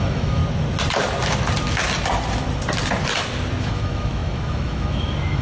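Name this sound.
polystyrene foam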